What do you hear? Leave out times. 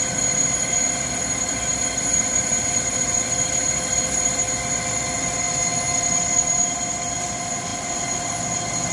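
Hankook Protec 9-NC CNC lathe boring the inside of a metal cylinder bracket with a carbide-insert boring bar: steady machine whine with several held tones over cutting noise.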